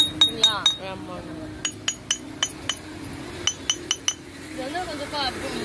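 Granite grinding mortar being tapped with a small hand-held striker: three quick runs of clinking taps, each a short, high, clear ring, at about five taps a second. The taps test how the stone rings. A voice starts near the end.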